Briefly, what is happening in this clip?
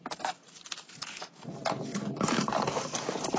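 Wrapping paper and kraft paper being handled for packing: crinkling, rustling and tearing in irregular bursts, with short taps and clicks in between.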